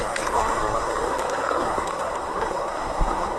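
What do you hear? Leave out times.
Bicycles rolling along a paved street.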